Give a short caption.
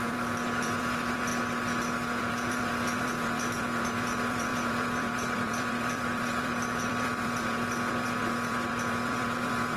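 Grizzly G0705 mill/drill running steadily with a constant whine while a pass about ten thousandths deep is fed through the workpiece.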